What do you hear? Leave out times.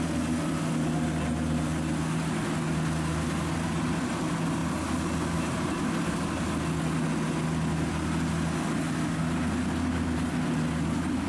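Diesel engine of a Kubota rice combine harvester running steadily, a loud, even low hum at a constant pitch.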